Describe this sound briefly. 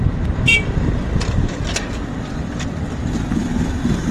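Steady low outdoor rumble of the railway yard.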